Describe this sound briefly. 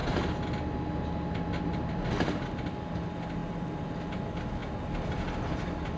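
Cabin noise inside an Airbus A340-300 taxiing: a steady rumble from the idling CFM56 engines and the rolling wheels, with a steady hum.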